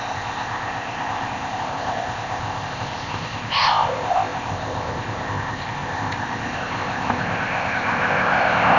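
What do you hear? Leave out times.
A vehicle passes by.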